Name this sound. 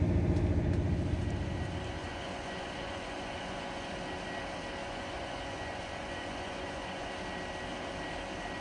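diesel train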